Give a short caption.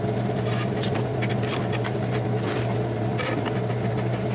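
A steady low machine hum in the workshop, with scattered knocks and clunks as a wooden board and a bar clamp are handled on a steel plate.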